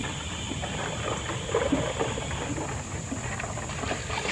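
Ice water sloshing and ice cubes clinking as a plastic container is scooped through a cooler of ice water. Near the end a louder rush begins as the ice water starts to pour out.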